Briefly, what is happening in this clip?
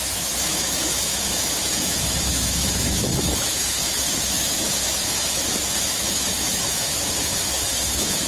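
Wind blowing across an open field: a steady hiss.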